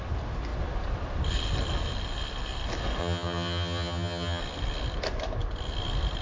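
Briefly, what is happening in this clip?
Wind rushing over the microphone of a moving bike, heard as a steady low rumble.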